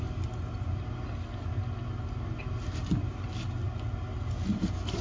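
A steady low rumble, with a few faint taps from a kitchen knife slicing a grilled ribeye steak on a plastic cutting board.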